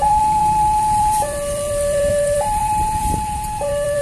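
Railway level-crossing warning alarm sounding a two-tone hi-lo signal, alternating between a higher and a lower tone, each held a little over a second: the crossing is warning of an approaching train.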